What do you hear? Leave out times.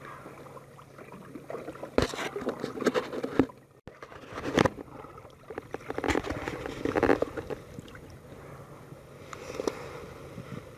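Water lapping and sloshing against a plastic kayak hull, with irregular sharp knocks and small splashes.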